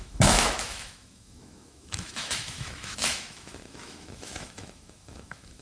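A loud sudden noise about half a second in that fades quickly, then a few fainter knocks and taps.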